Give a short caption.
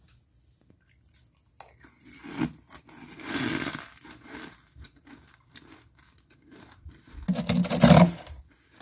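A metal spoon scraping and scooping thin, flaky frost built up inside a freezer.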